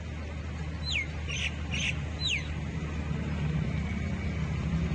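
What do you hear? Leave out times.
Floodwater rushing across a street in a steady wash.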